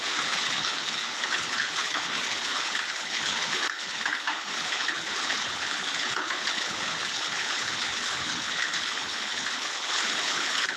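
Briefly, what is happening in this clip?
Heavy rain mixed with hail pelting ground already white with hailstones and lying under water: a dense, steady patter of many small hits.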